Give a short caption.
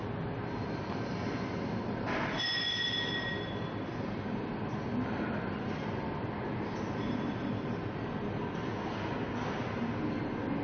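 Steady rumbling background noise of a gym, with faint scattered clicks.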